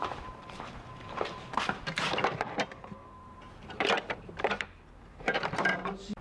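Screwdrivers clattering against each other and the metal drawer of a tool chest as a Phillips screwdriver is rummaged for and pulled out, in three bursts of clicks and knocks. A faint steady high tone sounds through the first half.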